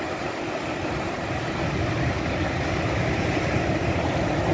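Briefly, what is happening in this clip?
Sea surf washing on the shore, a steady rushing sound that swells a little at times.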